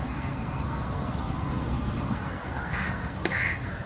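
Two short bird calls about three seconds in, over steady low outdoor background noise.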